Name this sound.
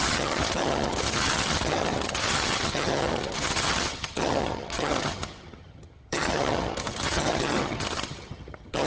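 firework cake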